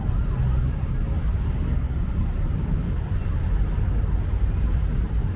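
Busy street ambience: a steady low traffic rumble under the chatter of a crowd, with a brief high tone about one and a half seconds in.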